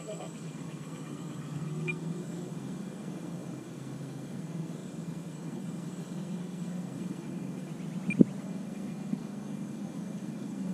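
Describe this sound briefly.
Low-level steady outdoor background noise.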